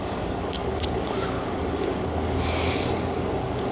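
Whittling knife cutting thin slivers from a small wooden carving: a couple of sharp clicks about a second in, then a short scraping hiss near three seconds.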